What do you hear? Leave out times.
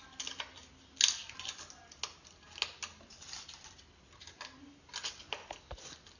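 Hands working bay leaves under the skin of a raw turkey in a disposable aluminium foil roasting pan: faint, irregular crinkling and clicking.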